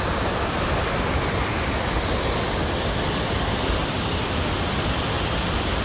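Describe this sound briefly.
White-water mountain torrent rushing over rocks.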